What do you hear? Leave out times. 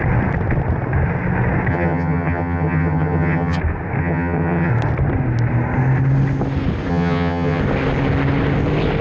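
Jet ski engine running steadily at speed, a continuous drone, with wind buffeting the microphone.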